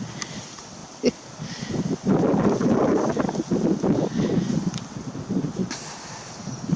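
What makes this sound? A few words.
wind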